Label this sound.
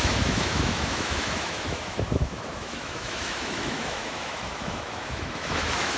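wind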